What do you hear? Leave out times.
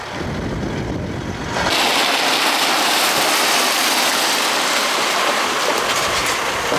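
Wind rumbling on the microphone.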